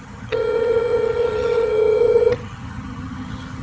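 Telephone ringback tone heard through a phone's speaker: one steady ring lasting about two seconds, starting about half a second in, the sign that the outgoing call is ringing at the other end.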